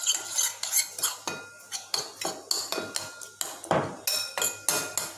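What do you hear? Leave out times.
A metal spoon stirring a thick yogurt-and-spice marinade in a bowl, with repeated clinks and scrapes against the bowl, some leaving short ringing notes.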